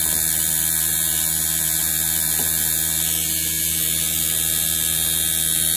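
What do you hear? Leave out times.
Inverter-driven air-conditioner compressor running unloaded, a steady hum.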